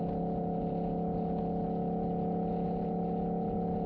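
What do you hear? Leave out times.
Motorcycle engine running at a steady cruising speed while riding, with a rumble underneath.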